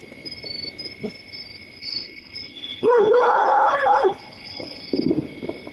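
A dog howls once, a wavering call of about a second, roughly two and a half seconds in, over faint steady high-pitched tones.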